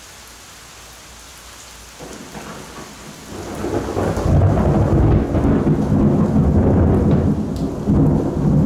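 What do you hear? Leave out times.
Close thunder rumbling over falling rain.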